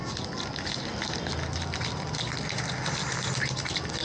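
Plastic spoon stirring glue and slime activator in a small plastic cup: a quick run of sticky clicks and squelches that comes faster and louder in the second half as the mix thickens into slime.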